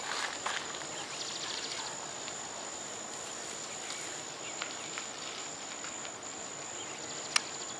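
Rural outdoor ambience dominated by a steady high-pitched insect drone, with a few faint scattered clicks and one sharper click near the end.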